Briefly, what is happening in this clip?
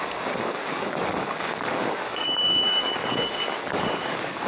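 Footsteps of two dogs and a walker plodding through deep snow, a run of irregular soft crunches.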